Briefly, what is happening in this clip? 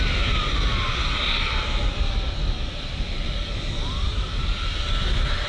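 Gulfstream G600's twin Pratt & Whitney PW815GA turbofans running at taxi power: a high turbine whine whose pitch slides up and down, over a low rumble.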